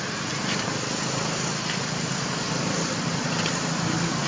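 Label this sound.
ambient noise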